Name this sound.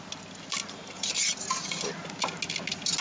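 food scrubbing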